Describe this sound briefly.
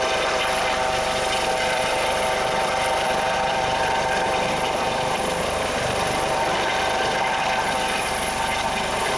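Twin-turbine HH-65 Dolphin helicopter hovering: a loud, steady turbine whine with rotor noise that holds unchanged.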